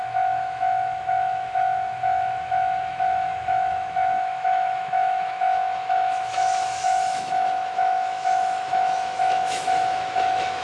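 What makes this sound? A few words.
level crossing bell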